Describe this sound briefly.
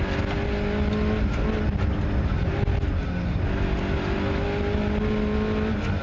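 Ford Escort Mk2's 2.0-litre Pinto four-cylinder engine heard from inside the cabin, driven hard: it repeatedly rises in pitch and drops back as it is revved and shifted through the gears.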